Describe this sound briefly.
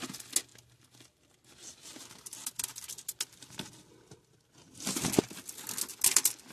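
Intermittent rustling and scraping with scattered clicks from hands working a new chrome wall tap as it is screwed into its fitting.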